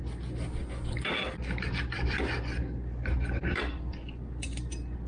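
Steak knife sawing through a grilled tomahawk ribeye steak on a plate, in a few irregular rasping strokes with light scrapes of knife and fork against the plate; the strongest strokes come about a second in and near three and a half seconds in.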